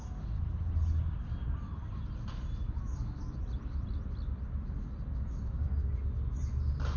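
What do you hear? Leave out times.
Birds chirping here and there over a steady low rumble.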